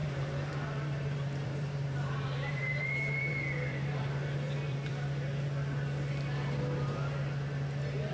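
A steady low hum throughout, with faint voices in the background. About two seconds in, a short high whistle-like tone is heard for about a second and a half.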